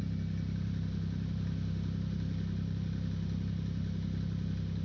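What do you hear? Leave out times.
A motor running steadily at a constant low pitch, like an idling engine.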